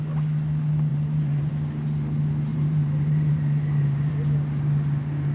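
A steady, low-pitched hum that does not change, with a faint click near the end.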